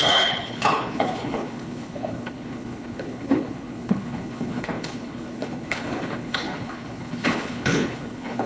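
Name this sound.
ice cubes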